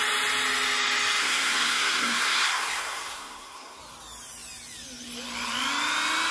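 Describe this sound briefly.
DeWalt corded drill running with a foam polishing pad on a plastic headlight lens, a steady whine.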